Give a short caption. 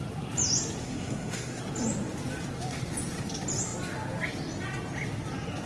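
A bird calling.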